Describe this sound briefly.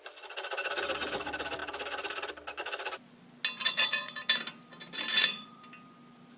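Metal hand-work on a steel plate: a few clicks.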